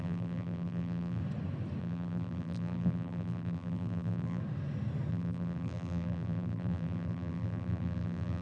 Recordist: Saso Puckovski
Description: Recorded on a clear day. Harbour sounds, people talking and industrial noises. Recorded with ZOOM H2N Handy Recorder.